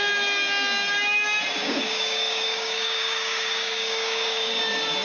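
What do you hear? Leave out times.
Bosch Colt palm router on a CNC Mogul cutting bamboo with a two-flute bit: a steady high motor whine over a rasping cutting noise that swells and fades in a regular rhythm.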